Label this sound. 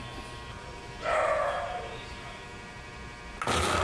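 blender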